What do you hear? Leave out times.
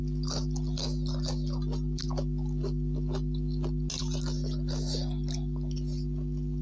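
Close-up eating sounds: a person chewing a mouthful of rice and leafy greens, with wet smacks and occasional crunches and sharp clicks. A steady low electrical hum lies underneath.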